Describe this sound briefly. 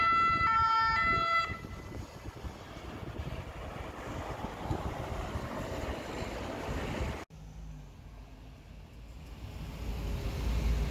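French two-tone emergency-vehicle sirens alternating between two pitches, over road-traffic and engine rumble.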